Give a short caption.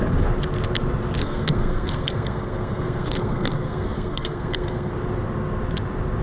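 Mercedes-Benz Citaro C2 Euro 6 city bus running with a steady low rumble and hum, with frequent irregular sharp clicks and rattles over it.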